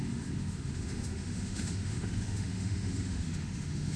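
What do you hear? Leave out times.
Low, steady rumble of road traffic, with vehicle engines running.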